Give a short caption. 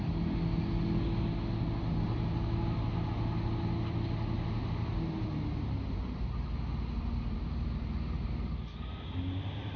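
Loader-mounted Larue snowblower on a Caterpillar wheel loader running hard, its engine and rotor driving a steady rush of snow up the chute into a dump truck, with the truck's diesel alongside.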